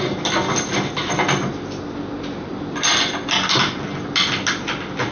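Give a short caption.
Suspenz ceiling rack's steel arm, bolts and washers clinking and rattling against the ceiling post as the arm is fitted by hand.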